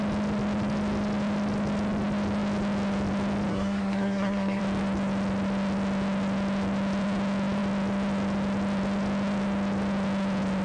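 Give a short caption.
Kawasaki Ninja motorcycle's parallel-twin engine running at a steady cruise, its pitch holding nearly level with only slight rises and falls, under a constant rush of wind noise.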